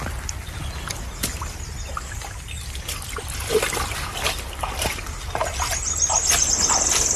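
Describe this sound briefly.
Shallow muddy water trickling and splashing in small drips as hands reach into it and lift an object out.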